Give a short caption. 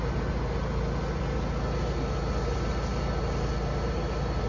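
Steady drone of a food truck's running machinery: a constant low hum with a faint high, steady whine on top.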